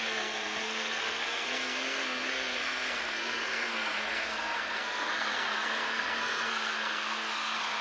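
Super stock pulling tractor's turbocharged diesel engine running at full power under load as it drags the weight sled down the track. It is loud and steady, with an engine note that holds nearly level throughout.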